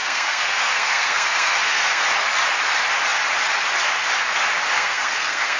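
Sustained applause from a hall full of members of parliament, rising quickly at the start, holding steady for several seconds and dying away near the end.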